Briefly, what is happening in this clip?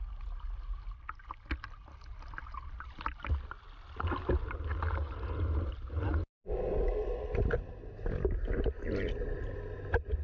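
Muffled sloshing and rumbling of sea water on a camera held at and under the surface while snorkelling, with scattered sharp clicks.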